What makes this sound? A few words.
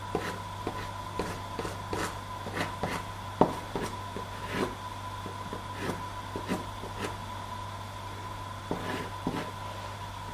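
pastel stick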